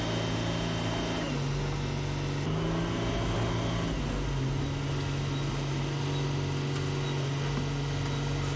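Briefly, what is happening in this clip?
New Holland 1069 self-propelled bale wagon's engine running as the machine is driven, heard from the open cab.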